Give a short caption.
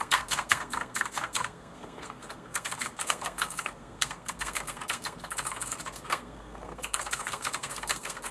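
Typing on a Micronics MANIC X48 gaming keyboard with 4th-generation optical switches.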